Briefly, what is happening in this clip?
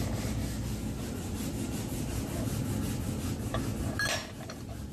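Handling noise of thin steel square tubing on a steel work surface: rubbing and scraping.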